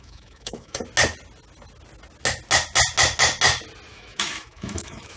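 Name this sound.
hammer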